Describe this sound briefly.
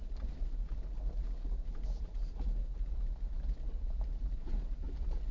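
Steady low rumble of a Ford F-250's Power Stroke turbodiesel and its tyres on a rough gravel track, heard from inside the cab, with a few faint knocks.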